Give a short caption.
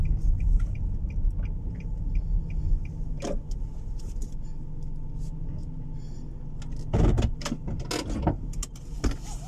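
Car engine running at low speed as the car pulls into a parking space, with a steady low rumble.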